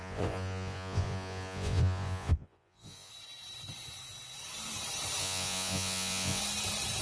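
Cordless drill-driver backing out the screws that hold a refrigerator in its cabinet. Short motor runs come with clicks and knocks of the bit on the screws. After a brief break about two and a half seconds in, there is a steadier high whir that gets louder about four and a half seconds in.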